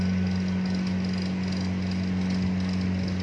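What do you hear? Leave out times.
Steady low electrical hum with a faint hiss over it, unchanging throughout.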